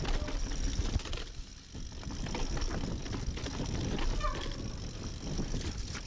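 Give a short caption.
Mountain bike riding over a rough, rocky dirt trail: the bike rattling with many small knocks and jolts, over a heavy rumble of wind on the microphone.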